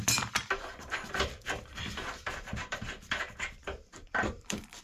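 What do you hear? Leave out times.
Water-pump pliers clicking and scraping on a radiator valve fitting as it is worked loose, a run of sharp metal clicks and knocks.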